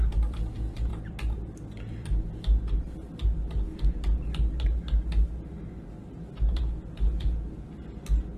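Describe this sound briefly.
Typing on a computer keyboard: a run of quick key taps.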